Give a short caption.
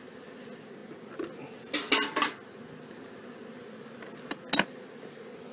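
Scattered sharp clicks and metallic clinks of a beekeeper's hive tool and smoker being handled on the hive boxes.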